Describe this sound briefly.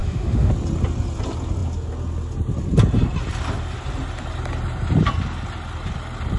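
Laden Ashok Leyland lorry's diesel engine running, first fairly quiet.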